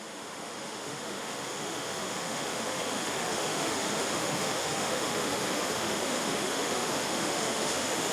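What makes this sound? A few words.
river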